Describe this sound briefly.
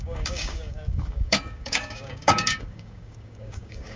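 Manual earthwork in dry, stony soil.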